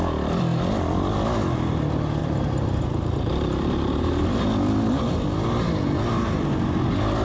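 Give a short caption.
Honda CRF450 dirt bike's single-cylinder four-stroke engine under race throttle, its revs constantly rising and falling as the rider gets on and off the gas through the woods.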